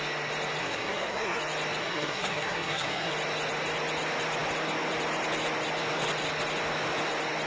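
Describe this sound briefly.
Electric motor and propeller of a Multiplex EasyStar model plane running steadily, heard from the onboard camera over loud rushing air.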